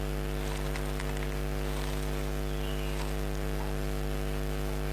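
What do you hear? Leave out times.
Steady electrical mains hum, a low drone with a stack of evenly spaced overtones, with a few faint short ticks and chirps above it.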